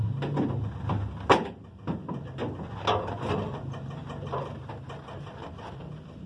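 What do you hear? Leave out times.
Irregular sharp clicks and small metallic snaps of tie wire being twisted and fastened onto welded wire mesh.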